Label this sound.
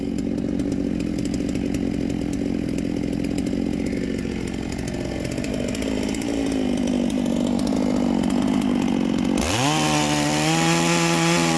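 chainsaw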